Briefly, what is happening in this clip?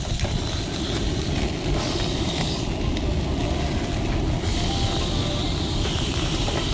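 Red grouper fillets sizzling on the hot grate of a portable propane grill, over a steady low rumble.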